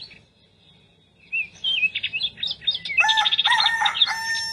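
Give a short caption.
Songbirds chirping in short high calls.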